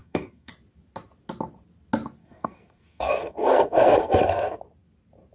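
A toy horse figurine's hooves tapping on a glass mirror in an uneven walking rhythm, imitating hoofbeats, followed about two and a half seconds in by a louder scraping rub lasting under two seconds.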